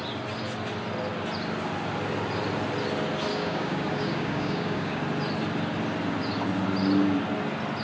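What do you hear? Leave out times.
Small birds chirping over and over, short high chirps, over a steady low hum.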